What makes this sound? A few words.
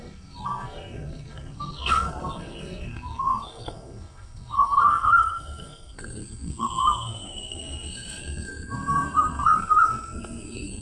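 bird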